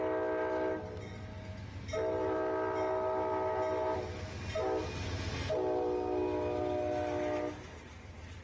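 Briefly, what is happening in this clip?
Amtrak diesel passenger train passing through a station without stopping.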